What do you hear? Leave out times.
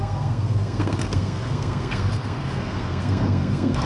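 Street ambience with scattered clicks and knocks of a scooter being handled.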